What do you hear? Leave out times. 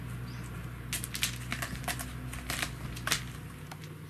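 A Norwegian Forest Cat clawing at a sisal-rope scratching post as it paws up at a hanging toy mouse.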